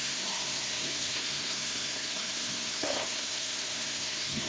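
Hot oil sizzling steadily in a pan, with turmeric and chili powder just added for a curry base.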